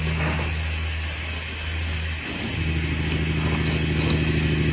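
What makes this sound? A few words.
wind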